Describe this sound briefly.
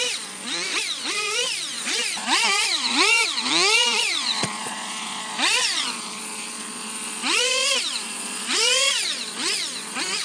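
Stihl MS 170 chainsaw, a small two-stroke, revving again and again as it cuts through brush and small saplings. Its pitch sweeps up and down with each blip of the throttle.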